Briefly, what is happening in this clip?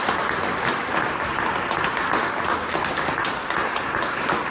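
Concert audience applauding.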